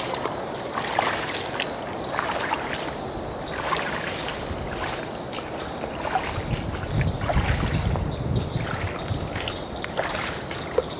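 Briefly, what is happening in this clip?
Footsteps splashing and rustling through shallow water and wet undergrowth.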